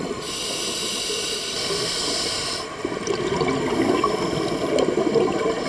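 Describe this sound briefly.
Scuba diver breathing through a regulator underwater, heard through an underwater camera housing.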